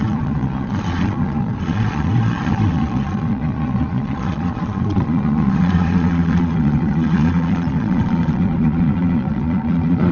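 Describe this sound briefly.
Boston Whaler Outrage's outboard engine running steadily while the boat is underway.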